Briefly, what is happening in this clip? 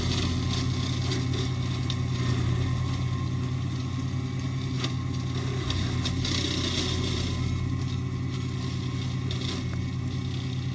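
Same Explorer II 60 Turbo tractor's diesel engine running steadily under load, driving a Maschio Giraffe L 170 side-arm flail mulcher as it chops vegetation, with scattered short knocks through the steady drone.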